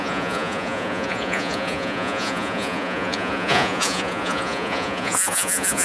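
Cats crunching dry kibble from a plastic tray, with faint scattered ticks over a steady outdoor background. A sharp click comes about three and a half seconds in. Near the end a loud, rapid rattling series of about ten sharp notes, about eight a second, fades away.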